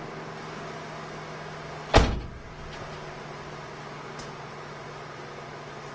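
Vauxhall Corsa C engine idling with a steady hum, newly started after a camshaft swap and running, though not perfectly. About two seconds in, a car door shuts with a single loud thump.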